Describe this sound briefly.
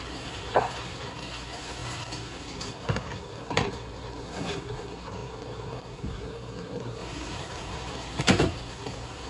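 Vegetables sizzling and simmering in a frying pan, a steady hiss, broken by scattered knocks and clatters of a wooden spoon against the pan and of bok choy leaves being dropped in and stirred.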